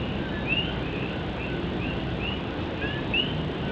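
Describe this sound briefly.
A dense chorus of Puerto Rican coquí frogs: many overlapping short, high, rising chirps repeating without pause.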